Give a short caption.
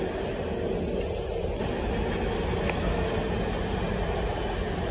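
Inside an LA Metro Red Line subway car in motion through the tunnel: a steady, unbroken rumble of wheels on rail and the car's running gear, heaviest in the low range.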